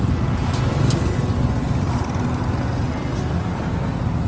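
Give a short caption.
Street traffic: a steady low rumble of motorbikes and cars.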